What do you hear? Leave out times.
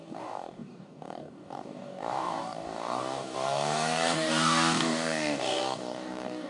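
Dirt bike engine revving in short blips.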